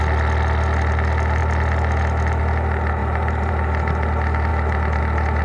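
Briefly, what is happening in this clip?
Motorcycle engine running while riding, with wind and road noise.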